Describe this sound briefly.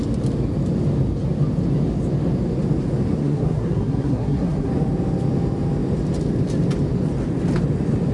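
Steady low drone of an Airbus A320-214 cabin on approach: the CFM56 engines and rushing airflow heard from inside the passenger cabin.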